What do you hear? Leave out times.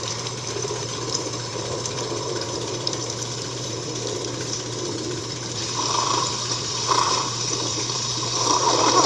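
Steady rain on a film soundtrack, played back through a screen's speaker with a constant low hum.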